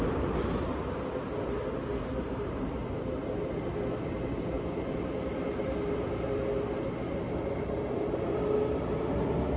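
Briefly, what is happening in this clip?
Kawasaki Nippon Sharyo C751B metro train heard from inside the car while running.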